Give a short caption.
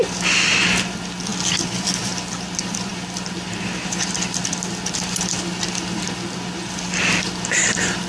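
A cat chewing and tearing at a jerky treat stick, faint scattered clicks and scrapes.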